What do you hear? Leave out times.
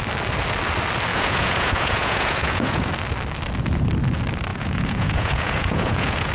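Fireworks show: aerial shells bursting with about eight sharp bangs spread through.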